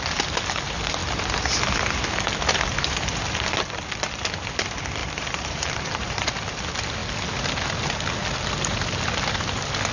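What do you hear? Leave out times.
Wood being worked for a fire.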